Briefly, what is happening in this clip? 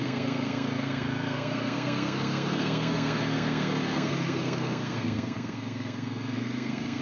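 Off-road vehicle engine running at low trail speed, its pitch rising and falling with the throttle.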